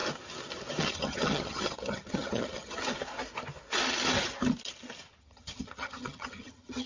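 Cardboard shipping box being opened and handled, with plastic packaging rustling and crinkling and the flaps and contents tapping irregularly; a louder burst of rustling comes about three and a half seconds in.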